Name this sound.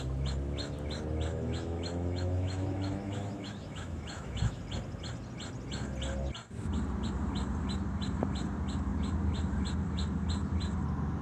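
bird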